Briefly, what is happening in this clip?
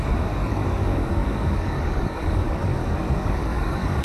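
Car driving through flooded streets, heard from inside the cabin: a steady low rumble and hiss of tyres on water-covered road.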